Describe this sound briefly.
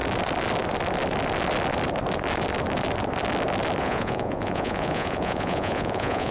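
Honda Deauville NT650V motorcycle on the move: a steady rush of wind on the microphone over the running of its V-twin engine at an even cruising speed.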